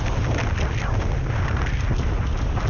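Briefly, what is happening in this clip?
Skis scraping and hissing over packed snow on a fast downhill run, with wind buffeting the microphone as a steady low rumble under it.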